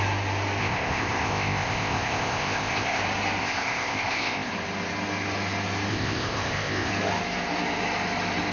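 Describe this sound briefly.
Transformer oil filtration machine running, its electric motors and pumps giving a steady low hum under a whirring mechanical noise as it filters transformer oil.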